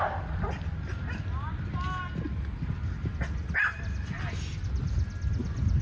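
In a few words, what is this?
dog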